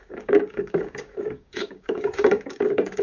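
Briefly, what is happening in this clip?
Small wooden spoon stirring a copper sulfate and lime slurry in a ribbed plastic container. It knocks and scrapes against the plastic walls in quick, irregular strokes, with a few short pauses.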